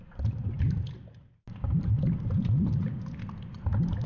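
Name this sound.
underwater water noise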